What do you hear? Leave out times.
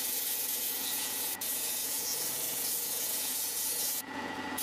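Benchtop disc sander running while small hardwood pieces are pressed against the spinning sanding disc, giving a steady rasping hiss.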